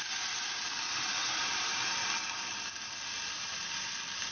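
Water poured into a hot saucepan of frying onion, capsicum and red curry paste, hissing and sizzling steadily as it hits the hot oil.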